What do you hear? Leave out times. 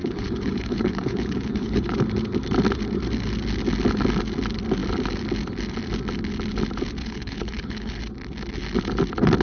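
Bumoto Regnum motorcycle on the move.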